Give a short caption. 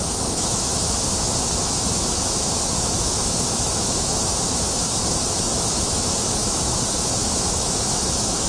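Steady, unchanging white noise played to soothe a fussy baby: an even hiss over a low rumble, with no separate drops or other events.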